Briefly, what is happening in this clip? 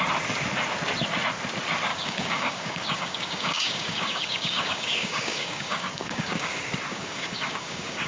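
Hoofbeats of a Connemara pony being ridden on a sand arena surface, a steady run of soft thuds.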